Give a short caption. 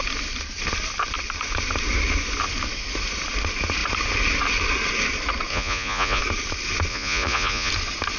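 A sledge sliding fast over snow: a steady hiss and scrape with scattered knocks from bumps, plus wind rushing over the camera's microphone.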